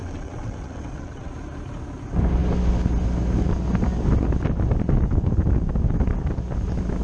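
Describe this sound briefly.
Mercury 90 two-stroke outboard running as the boat moves across open water.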